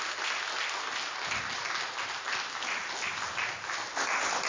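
Audience applauding, a dense patter of many hands clapping, growing a little louder near the end.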